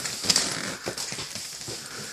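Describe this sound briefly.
A Yorkshire terrier's booted paws stepping on a rug and hardwood floor: soft, irregular taps and scuffs.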